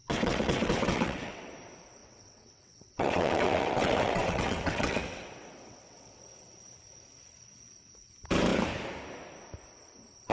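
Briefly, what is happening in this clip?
Winda Fireworks' Presto Chango (P5538) consumer fireworks cake firing.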